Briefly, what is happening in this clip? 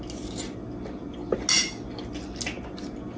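Metal spoon and fork clinking and scraping against metal plates and a tray while eating: scattered small clicks.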